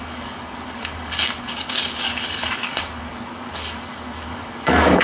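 Hands handling painter's tape on a vinyl decal sheet: faint taps and soft rubbing, then a short, louder crackling rustle of the tape about four and a half seconds in.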